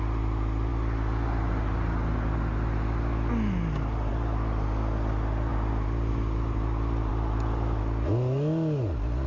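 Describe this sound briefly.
2005 Suzuki GSX-R600's inline-four idling steadily while a few vehicles pass with falling pitch.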